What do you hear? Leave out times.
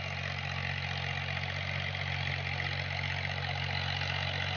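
Small Fiat tractor's diesel engine running steadily while it pulls a ridging implement through dry soil.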